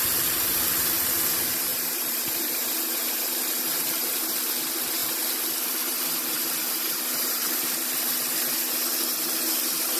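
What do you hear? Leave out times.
2007 Jeep Grand Cherokee engine idling steadily, heard close to its spinning accessory-drive pulleys.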